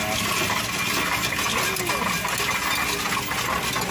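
Coins pouring into a Coinstar coin-counting kiosk and running through its counter, a steady continuous clinking and rattling of many small metal clicks as the coins are counted.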